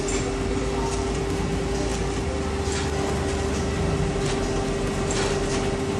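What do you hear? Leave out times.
Flow-wrap packaging machine and conveyor running steadily: a constant mechanical hum with one strong steady tone and scattered light clicks.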